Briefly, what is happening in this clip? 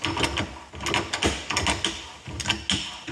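Ratcheting hand pipe threader clicking as its handle is worked back and forth, the die cutting threads on 1/8-inch pipe.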